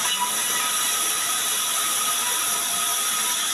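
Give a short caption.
Sawmill band saw running with a steady high-pitched tone, its blade ripping a log lengthwise into boards.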